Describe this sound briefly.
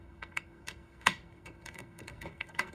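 Irregular small plastic clicks and taps as a USB cable plug is worked into the USB port on the back of a Ricoh Ri100 printer.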